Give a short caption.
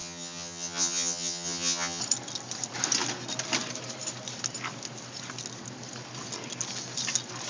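Boston terrier, English bulldog and bulldog–shih tzu mix scuffling in play: paws and claws patter and scrape on carpet, with frequent light clicks as they wrestle and tug at a rope toy. A steady low hum sits underneath.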